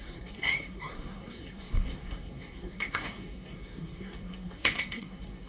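A cat gives one short meow about half a second in, among a group of cats crowding in to be fed, followed by a dull thump and a few sharp clicks.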